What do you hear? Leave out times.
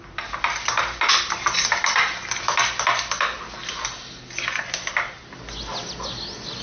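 Metal fork stirring and scraping in a white ceramic bowl as filling ingredients are mixed.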